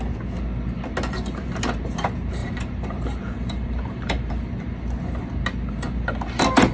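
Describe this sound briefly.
Hand threading of a Brother Innov-is embroidery machine: light clicks and taps of thread and plastic parts at the needle area, over a steady low hum.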